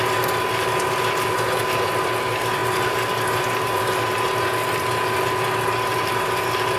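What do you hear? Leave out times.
Manual lathe under power while an AMEX indexable-insert spade drill bores deep into solid stock, flooded with coolant: a steady whine over a constant hiss of cutting and spraying coolant, even throughout.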